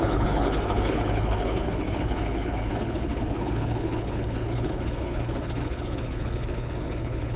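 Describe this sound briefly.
New Holland L85 tractor's diesel engine running steadily under load while driving a Westbjørn snowblower, with the dense rush of snow being thrown. The sound fades slowly as the tractor moves away.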